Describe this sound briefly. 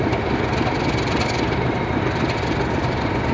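Class 31 diesel locomotive's English Electric 12SVT V12 engine idling steadily.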